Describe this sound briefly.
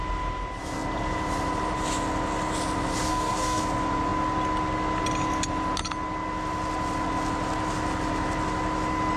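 Heavy diesel truck engine running steadily.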